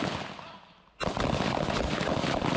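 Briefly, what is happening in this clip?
Rapid rifle fire from M4 carbines on a firing range, many sharp shots close together.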